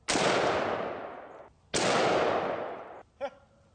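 Two rifle shots from an AR-15, about a second and a half apart. Each loud crack is followed by a long echo that fades over more than a second.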